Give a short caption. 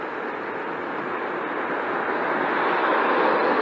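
Steady road and wind noise from an electric scooter riding on wet asphalt.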